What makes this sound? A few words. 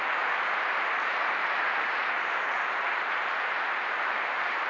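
applause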